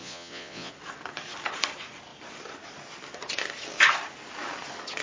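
Pages of a large softcover book being turned by hand, several paper swishes and rustles, the sharpest flip about four seconds in.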